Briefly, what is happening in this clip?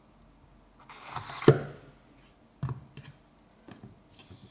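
Bunka kitchen knife slicing a green bell pepper into rings on a wooden cutting board: crisp crunches as the blade goes through the pepper and knocks as it meets the board, with lighter taps in between.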